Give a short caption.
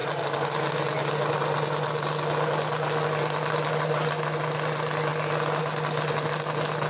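Supercharged V8 dragster engine idling steadily during a pit warm-up.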